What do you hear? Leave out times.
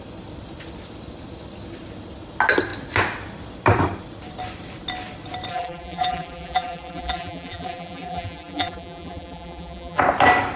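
Kitchen prep handling sounds.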